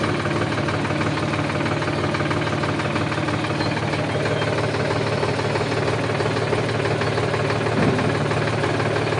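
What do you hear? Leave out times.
Sonalika tractor's diesel engine idling with a steady knocking clatter.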